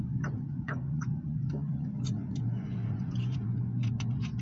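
Steady low hum inside a car's cabin, with scattered short clicks and gulps as someone drinks from a plastic soda bottle.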